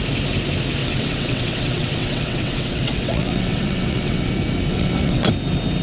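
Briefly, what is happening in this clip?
An engine idling steadily while a truck-mounted Ezyloader hive loader lifts and swings pallets of beehives. Four short sharp clanks from the loader and pallets are spread through the sound.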